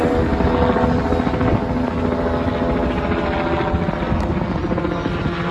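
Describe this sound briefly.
Police helicopter circling overhead: a steady drone of rotor and engine whose pitch drifts slowly up and down as it circles.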